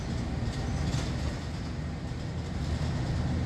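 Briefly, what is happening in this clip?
Scania K230UB city bus's rear-mounted nine-litre five-cylinder diesel, heard from inside the passenger saloon, pulling along at road speed with a steady low hum.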